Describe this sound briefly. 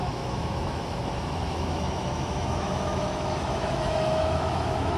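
Tokyo Metro 05 series subway train with Mitsubishi IGBT VVVF inverter drive, heard from inside the passenger car.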